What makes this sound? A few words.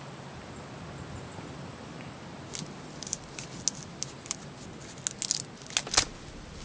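campfire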